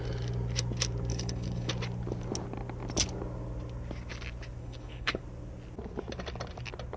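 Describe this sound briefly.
Small metal hand tools clicking and clinking against the brass service valves and fittings of a mini split condenser, in scattered sharp taps.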